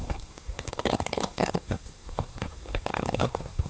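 Fingers raking across the plastic bristles of a paddle hairbrush held close to the microphone: rapid scratchy clicking in several short bursts.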